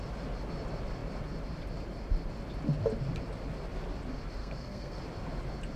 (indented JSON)
{
  "title": "near Pachia Ammos Beach, Samothraki, Griechenland - water cave",
  "date": "2019-06-30 12:00:00",
  "description": "inside a small cavity in the rocks, cliffs near pachia ammos beach samothraki",
  "latitude": "40.39",
  "longitude": "25.59",
  "altitude": "13",
  "timezone": "Europe/Athens"
}